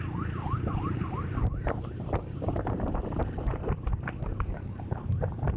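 Motorcycle engines running in a touring convoy, a loud rough rumble with wind buffeting the microphone. For about the first two seconds a siren yelps rapidly over it.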